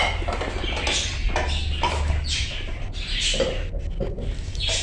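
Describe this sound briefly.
Dishes and drinking glasses being handled and set down: light, irregular clinks and knocks, a few of them sharper.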